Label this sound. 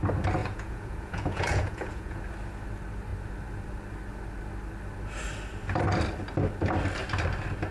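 handling noise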